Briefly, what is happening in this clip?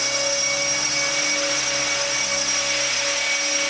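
Align T-Rex 600 electric RC helicopter in flight: a steady high whine from its electric motor and drive over the hiss of the rotor blades.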